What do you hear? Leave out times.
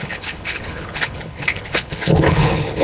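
A Victorinox Soldier 08 pocket knife's part-serrated blade cutting through raw chicken on a wooden cutting board. It makes a series of short crunches and snaps as it goes through bone and cartilage.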